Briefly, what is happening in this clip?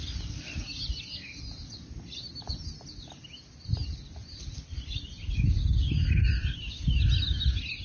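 Small birds chirping and twittering in a rice-field setting.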